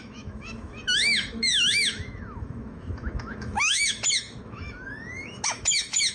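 Male Indian ringneck (rose-ringed) parakeet vocalizing in about five short, high-pitched squawky bursts with a warbling, up-and-down pitch, spaced roughly a second apart.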